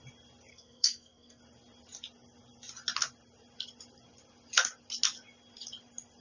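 Eating sounds from a person eating stir-fried clams by hand: a handful of short, sharp clicks and smacks, the loudest about a second in and two close together about four and a half seconds in. A faint steady electrical hum sits underneath.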